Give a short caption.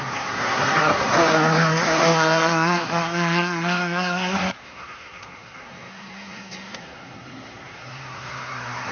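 Small rally hatchbacks' engines revving hard, pitch climbing and falling with each gear change as several cars pass in turn.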